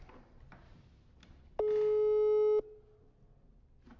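Telephone ringback tone of an outgoing call that is waiting to be answered: one steady beep about a second long, about two seconds in.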